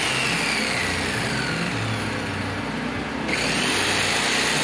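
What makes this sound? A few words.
jigsaw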